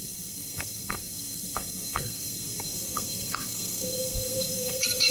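Soft knocks and scuffs of shoes and a small steel angle piece being nudged across a rubber floor mat, then a few sharp metallic clinks near the end as the steel piece is picked up and handled against a steel vise. A steady hum comes in about two-thirds of the way through.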